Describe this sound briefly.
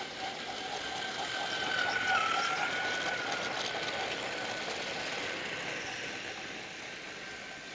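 Battery-powered TrackMaster motorized toy train running on plastic track, its small motor whining steadily with a slightly wavering pitch.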